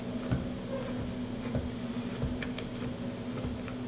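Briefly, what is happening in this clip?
Scattered small clicks and taps of hands handling an FPV patch antenna and tightening its mounting nut on the drone frame, over a steady low background hum.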